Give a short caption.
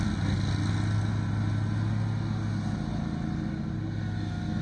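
Husqvarna P-ZT60 zero-turn riding mower running steadily while mowing grass, a continuous engine hum.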